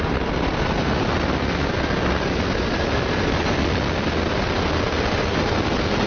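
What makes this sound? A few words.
motorcycle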